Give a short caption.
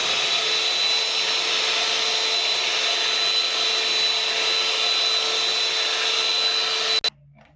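Electric hand mixer running steadily as its beaters whip a liquid egg, cream and condensed-milk custard mix in a plastic bowl.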